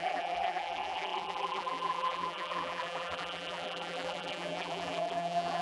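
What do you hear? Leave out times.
Electric train accelerating away, its motor whine made of several tones that climb slowly in pitch, over a steady rumble of wheels on rail.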